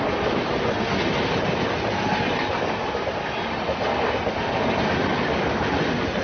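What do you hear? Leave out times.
Passenger coaches of an express train passing close by at high speed. The wheels clatter over the rail joints in a quick, uneven rhythm over a loud, steady rolling rumble that swells and dips as the coaches go by.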